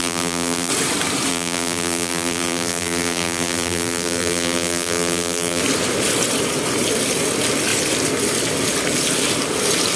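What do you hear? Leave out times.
Water pouring steadily over the edge of a low concrete weir and rushing into the churning pool below.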